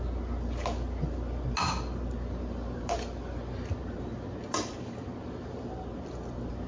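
Metal tongs clicking against a stainless steel mixing bowl four times as shrimp are lifted out of the sauce. The second click is the loudest. A faint low hum runs underneath.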